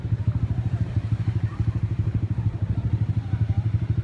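Small engine idling close by with a steady, rapid throb of about a dozen beats a second.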